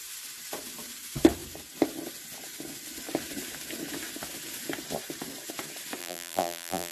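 Ground meat and vegetables sizzling in a pot while diced chayote is scraped in off a bowl with a wooden spoon: a steady frying sizzle under irregular knocks of the spoon and the falling pieces. Two sharper knocks come about a second in, and the knocks come more often in the second half.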